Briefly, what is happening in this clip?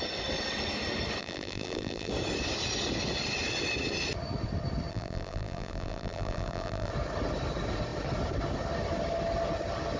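Freight train of tank cars rolling through a curve, its wheels squealing in several steady high tones over a low rumble and clatter.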